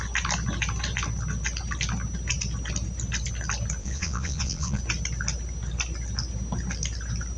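Dog eating from a plastic bowl: faint, irregular chewing and small clicks, several a second.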